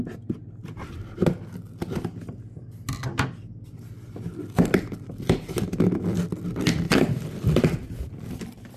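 Plastic-packed wax bars being lifted out of a cardboard box and set down on a wooden table: rustling with a series of sharp plastic clicks and taps, the loudest of them in the second half.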